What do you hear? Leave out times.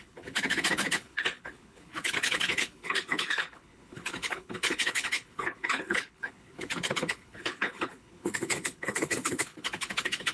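A small hand plane shaving a narrow strip of wood in repeated strokes.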